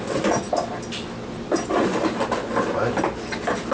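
A dog makes short, irregular sounds while searching among cardboard boxes on a carpeted floor, with a sharp knock near the end as the loudest moment.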